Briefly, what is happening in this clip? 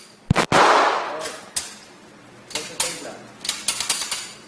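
Handgun shots echoing in an indoor shooting range.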